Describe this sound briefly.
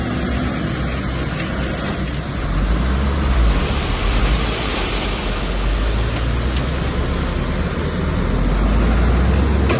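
Heavy diesel earthmoving machinery running hard, a deep engine rumble that swells and eases.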